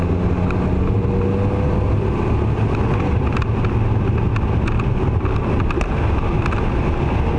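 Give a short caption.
Kei car engine and its newly fitted aftermarket rear muffler heard from inside the cabin while driving.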